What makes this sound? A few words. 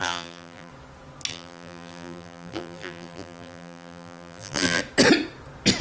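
cough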